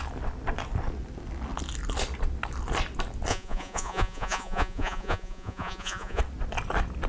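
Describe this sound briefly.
Close-miked chewing of mouthfuls of rice and curry eaten by hand: wet smacking with many quick, sharp mouth clicks.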